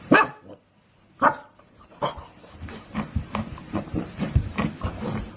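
A puppy barking: two sharp barks about a second apart, then a quicker string of softer yips and small barks.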